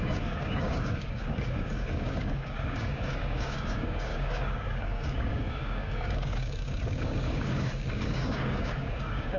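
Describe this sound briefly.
Wind buffeting an action camera's microphone on a moving electric mountain bike, with tyre and trail noise from riding over dirt and leaf litter.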